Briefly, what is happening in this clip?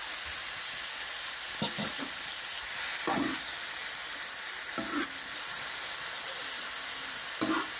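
Whole chicken and minced meat sizzling in oil on a hot round iron griddle, a steady frying hiss.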